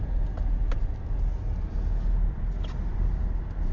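Pickup truck cabin noise while driving: a steady low rumble of engine and road, with a few faint clicks.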